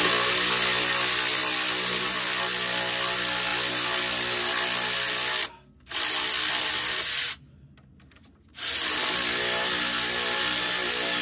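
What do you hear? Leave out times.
Milwaukee Fuel cordless electric ratchet running on a suspension bolt while vice grips hold the back of it, working the bolt loose. The motor whines steadily in three spells.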